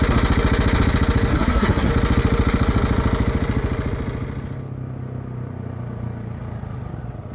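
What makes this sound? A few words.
motorcycle engine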